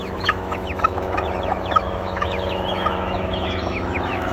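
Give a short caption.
A flock of young chicks cheeping and clucking as they forage, in many short high calls.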